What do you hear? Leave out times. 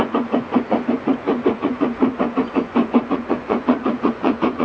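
BR Standard Class 4 4-6-0 steam locomotive No. 75069 working hard up a steep climb, its double chimney giving a quick, even beat of exhaust chuffs that grows louder as it approaches.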